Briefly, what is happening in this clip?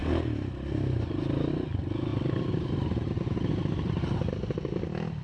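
Honda CRF230 trail bike's air-cooled four-stroke single-cylinder engine running at low, shifting revs while riding over rough, rutted ground, with clattering knocks from the bike over the bumps.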